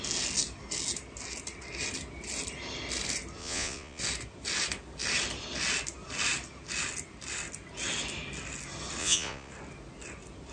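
Edwin Jagger 3one6 safety razor with a Tatara blade cutting lathered stubble on an against-the-grain pass: a faint series of short strokes, about two a second.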